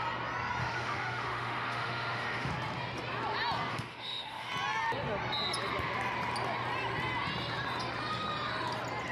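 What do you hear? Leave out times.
Busy indoor volleyball-hall ambience: crowd and player chatter and calls, with volleyballs being struck and bouncing across several courts and a steady low hum under it all.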